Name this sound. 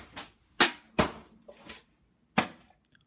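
banging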